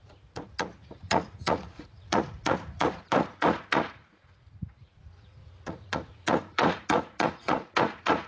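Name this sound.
drill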